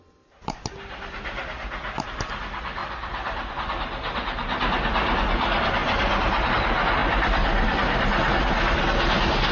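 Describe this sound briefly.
Train running on rails.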